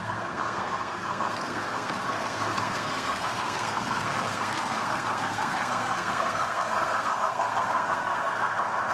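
Several model trains running on a model railway layout: a steady whirr of their electric motors and wheels on the track, growing a little louder over the last few seconds.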